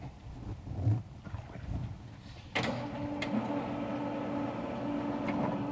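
Sliding lecture-hall chalkboard panels moving in their tracks: a few light knocks, then about three seconds in a steady whirring run starts suddenly and carries on.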